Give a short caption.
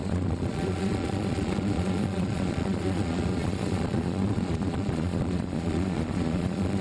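DJI Phantom 2 quadcopter's electric motors and propellers buzzing steadily in flight, recorded close up by the camera carried on the drone, with wind rushing over the microphone.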